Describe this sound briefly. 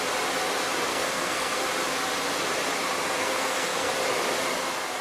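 Silverbird handheld blow dryer running at its highest fan speed on the warm setting.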